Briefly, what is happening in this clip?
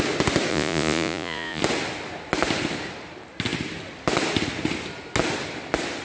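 Aerial fireworks going off.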